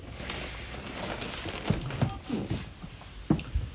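A few soft knocks and rustles, about two seconds in and again near the end, over a faint steady hiss: someone moving about and shifting their weight on a floor.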